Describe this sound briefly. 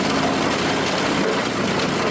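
Eschlböck Biber 84 wood chipper running under load, driven by a Case Magnum 340 tractor, chipping whole conifer trees fed in by its crane and blowing the chips into a trailer: a loud, steady din of engine and cutting.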